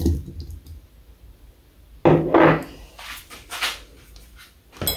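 Diced mango tipped from a small glass bowl into a glass goblet, landing with a soft thump, followed by a few knocks and clicks of glassware handled on a wooden table, the loudest about two seconds in.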